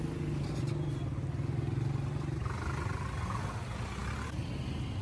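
Street traffic close by: a motor vehicle engine running steadily, its low rumble loudest about one to two seconds in, over a constant hiss of road noise.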